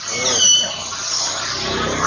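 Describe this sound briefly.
Many short, high-pitched animal chirps and squeaks, many of them falling in pitch.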